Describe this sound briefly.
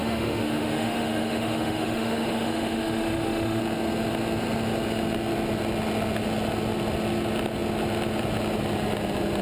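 Snowmobile engine under way at trail speed, heard from on the machine.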